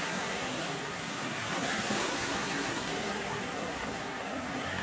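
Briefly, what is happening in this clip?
City street traffic, with motorcycle and scooter engines running and passing alongside cars.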